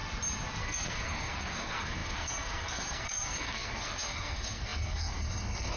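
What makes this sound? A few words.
birds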